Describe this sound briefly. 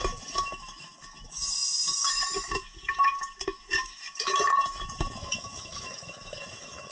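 Scuba breathing heard underwater.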